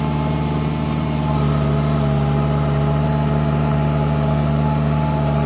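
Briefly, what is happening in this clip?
Diesel engine of a JCB 3DX backhoe loader running under load as it digs and loads soil, its note shifting up and down as the hydraulics work.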